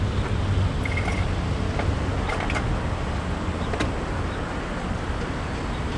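Road traffic passing on a street: cars and a pickup going by over a steady low rumble. There are a few faint clicks and a single sharp click about four seconds in.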